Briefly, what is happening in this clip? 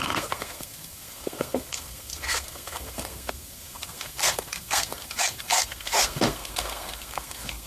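Plastic tool-battery housings being handled and taken apart on a metal workbench: irregular sharp clicks and knocks as top caps are pried loose and battery packs are picked up and set down.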